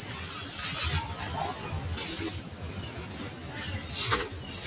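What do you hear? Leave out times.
A cricket-like insect chirping.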